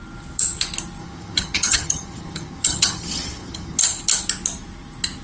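Metal wrench clicking and clinking on the nut and hub of a Peugeot 103 moped's new nickel-plated belt pulley as the nut is tightened. It comes as several short clusters of sharp metallic clicks, loudest a little past the middle.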